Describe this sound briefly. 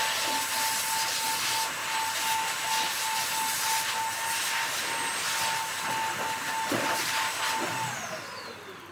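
Electric blower motor running with a steady high whine over a rush of air.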